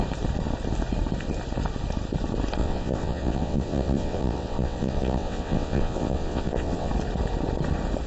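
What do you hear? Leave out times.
Bubbling lava ambience: a steady low bubbling bed with frequent, irregular pops and bursting bubbles throughout.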